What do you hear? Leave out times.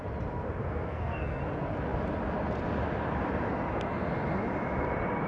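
Boeing 747 jet engines on low final approach.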